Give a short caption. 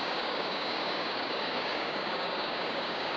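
Steady rushing noise of a wind tunnel's airflow, even and unchanging.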